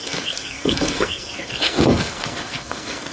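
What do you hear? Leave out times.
Knocks and thumps of a large engineered-wood siding panel being handled and set up against a house-wrapped wall.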